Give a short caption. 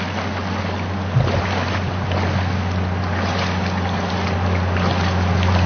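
A steady low hum over the rush of river water and wind on the microphone.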